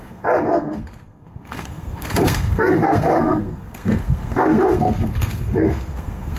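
Alaskan malamute barking and woofing in short bursts, about six times, at a shopping trolley it is wary of.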